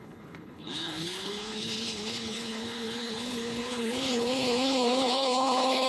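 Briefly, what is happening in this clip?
Small two-stroke gas engine of a 1/5-scale Rovan RC truck running with the throttle worked on and off, its pitch wavering up and down.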